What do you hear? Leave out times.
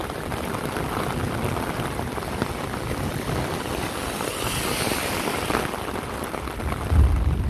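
Wind rumbling on the microphone over steady outdoor noise.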